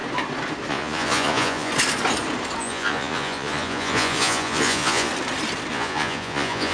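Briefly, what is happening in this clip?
Freight wagons of a cement train rolling past during shunting, their wheels clacking irregularly over rail joints and points.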